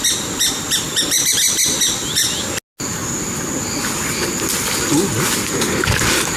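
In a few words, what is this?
parakeet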